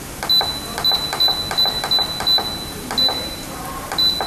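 Instant Pot electric pressure cooker's control panel beeping as its minus button is pressed again and again: about eight short, high single beeps, each with a light button click, coming quickly at first and more spaced out near the end. Each beep marks one minute taken off the pressure-cook time.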